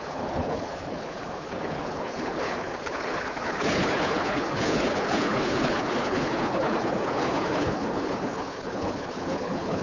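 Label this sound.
thunderstorm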